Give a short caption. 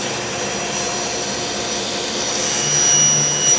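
Table saw starting up and running steadily while a thin wooden strip is crosscut into short pieces on a small-parts sled.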